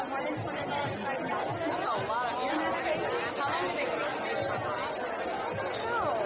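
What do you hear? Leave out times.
Chatter of a crowded restaurant dining room: many overlapping conversations blend into a steady babble.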